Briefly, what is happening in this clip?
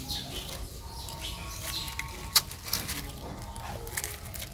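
Dry leaves and twigs rustling and crackling as baby macaques move about on them: an irregular run of light, sharp clicks and snaps.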